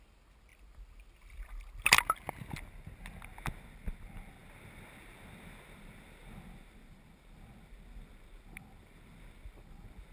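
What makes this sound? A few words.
water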